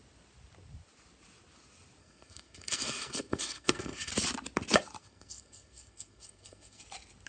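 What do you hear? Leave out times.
Glossy slime being pressed, squished and poked by hand: several short bursts of wet crackling and popping, with quiet gaps between.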